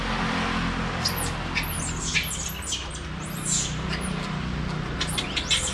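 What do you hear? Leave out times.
Small birds chirping in quick, short, high notes again and again, over a low steady hum.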